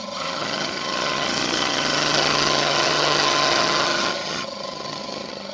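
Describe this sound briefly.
Proxxon DSH scroll saw running with its blade reciprocating through 2 mm aluminium sheet: a steady motor hum under a metallic cutting hiss that grows louder in stretches.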